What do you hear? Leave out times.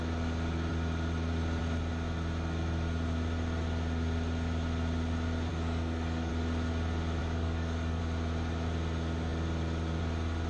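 A Cessna 172's engine and propeller heard from inside the cabin in flight: a loud, steady drone with an even pitch and no change in power.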